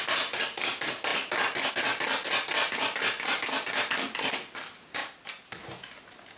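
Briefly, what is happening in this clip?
Tarot deck being shuffled by hand.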